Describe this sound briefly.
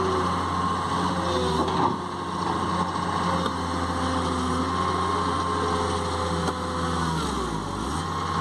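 Diesel engine of an L&T-Komatsu crawler excavator running steadily.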